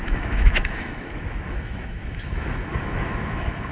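Wind buffeting the microphone over lapping water, with a knock about half a second in and a sharp click near the end from handling gear on the kayak.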